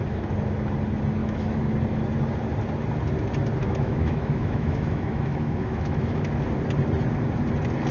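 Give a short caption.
Car engine and road noise heard from inside the cabin as the car climbs a steep paved hill.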